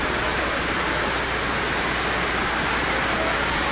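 Heavy typhoon rain pouring down in a steady, even hiss.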